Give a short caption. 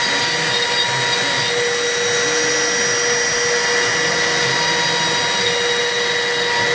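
CNC router spindle whining steadily over a hiss of cutting as a small end mill routes a bowtie-shaped pocket into a hardwood cutting board.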